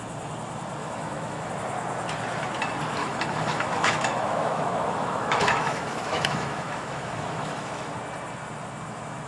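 Grapple truck engine running steadily and rising in the middle as the hydraulic grapple works, with a series of sharp clanks and knocks between about two and six and a half seconds in: the steel grapple closing on concrete crossties inside a steel gondola.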